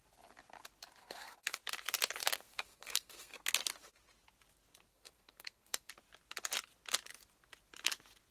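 Packaging opened by hand: a small cardboard blind box and the black blind bag inside it, crinkling and tearing in a run of quick crackles and rustles.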